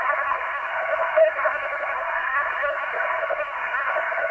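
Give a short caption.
Morse code (CW) tone keyed on and off through heavy static from an HF ham radio transceiver's speaker on the 7 MHz band.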